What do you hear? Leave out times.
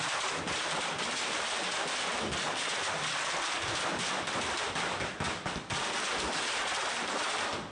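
A long string of firecrackers going off in rapid, continuous crackling.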